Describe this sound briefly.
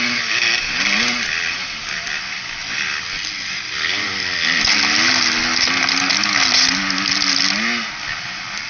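Motocross bike engine revving up and down as the rider works the throttle around the track, heard close up from an onboard camera, with a steady rush of wind noise and several sharp knocks.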